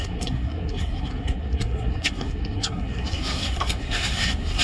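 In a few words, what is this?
paper wrapper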